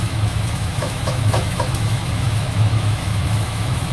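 Steady low mechanical hum, with a few light taps of a spatula against a wok as fried rice is stirred.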